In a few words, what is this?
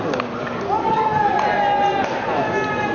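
players shouting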